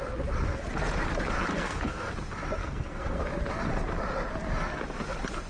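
E-mountain bike ridden down a slick dirt trail: wind buffeting the camera's microphone, tyres rolling and the bike knocking and rattling over bumps, with a faint steady whine from the electric motor.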